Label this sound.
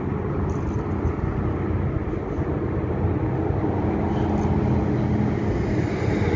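motorboat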